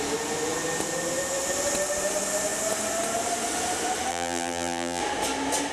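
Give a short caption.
Hankyu 3300 series electric train pulling out of an underground station. Its motors whine steadily upward in pitch as it accelerates, and wheels click over the rail joints as the cars go by.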